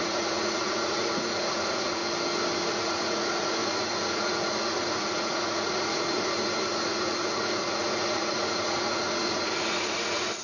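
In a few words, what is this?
sanding disc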